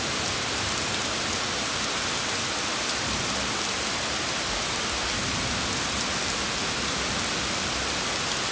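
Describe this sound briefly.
Steady rain hissing.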